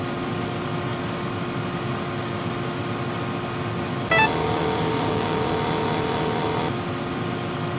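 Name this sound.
blower fan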